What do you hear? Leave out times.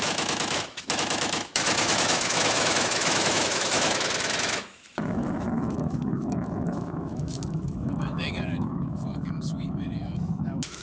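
Sustained automatic small-arms fire in a firefight, loud and dense, in several stretches broken off by abrupt cuts.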